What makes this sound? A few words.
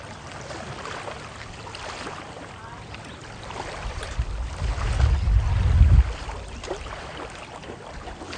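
wind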